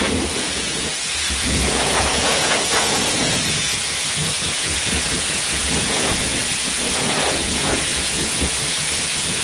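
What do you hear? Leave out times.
Forced-air dog dryer blowing through its hose nozzle onto a dog's coat: a steady, loud rush of air.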